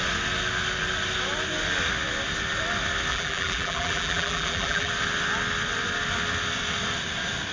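Yamaha MT-15's 155 cc single-cylinder engine running on the move, with heavy wind noise on the microphone. The engine note shifts a little as the revs change.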